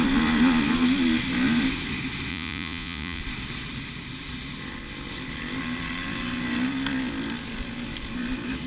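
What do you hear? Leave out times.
Motocross dirt bike engine heard from a helmet-mounted camera, revs repeatedly rising and falling as it is ridden hard over the track.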